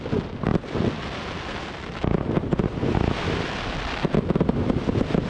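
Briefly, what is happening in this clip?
Fireworks display.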